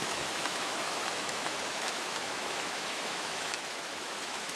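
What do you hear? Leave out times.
Rain falling on forest leaves.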